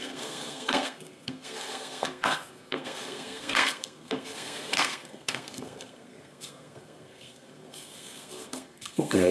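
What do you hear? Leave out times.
Plastic scraper drawn in short strokes over a glued paper print on a table, smoothing it down onto the paper beneath.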